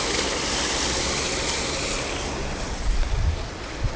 1, place des rencontres 26500 bourg-les-valence